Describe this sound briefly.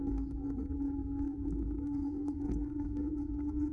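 Wind and road rumble on a handlebar-mounted camera as a bicycle rolls along a paved street, broken by sharp clicks and rattles as the mount jolts over bumps.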